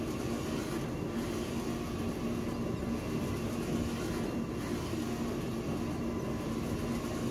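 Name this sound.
printing machine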